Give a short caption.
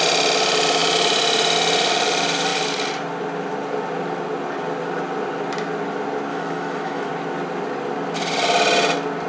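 A wood lathe runs with a steady hum, turning at about 800 RPM, while a turning tool cuts the spinning wooden piece. The cuts come in about six hissing, scraping passes.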